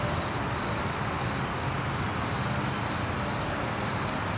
Taipei EXPO Park, Taiwan - Dogs barking
Dogs barking, Traffic Sound
Please turn up the volume a little
Zoom H6